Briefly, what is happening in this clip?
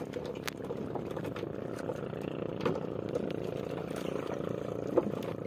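A small boat engine running at a steady drone, with scattered clicks and knocks over it.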